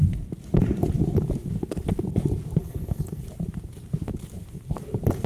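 Wireless microphone being handled: irregular knocks, clicks and rubbing, with a sharp knock about half a second in and another near the end. The mic has been cutting in and out.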